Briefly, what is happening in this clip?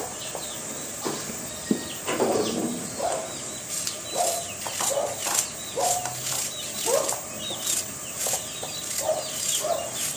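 Knife cutting through an onion held in the hand, many short crisp cuts with pieces dropping into a metal pan, while poultry clucks in the background.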